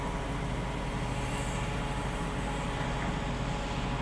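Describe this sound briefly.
Heavy diesel engines of a Hitachi 2600 mining excavator and haul trucks running steadily under load.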